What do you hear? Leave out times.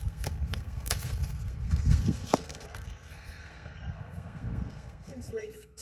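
Quince leaves being picked by hand from the tree.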